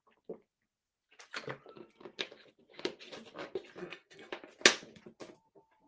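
Handling noise: irregular rustling and clicks as a large plastic drink bottle is lowered and put aside, with one sharper knock near the end.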